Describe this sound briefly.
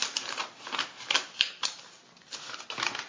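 Kraft paper rustling and crackling as it is folded and creased flat by hand, in irregular bursts with sharp crackles.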